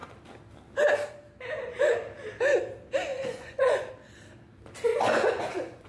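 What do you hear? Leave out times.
A person laughing in a run of short bursts.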